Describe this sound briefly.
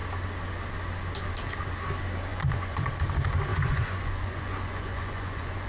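Typing on a computer keyboard.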